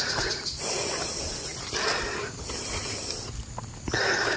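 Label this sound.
breathing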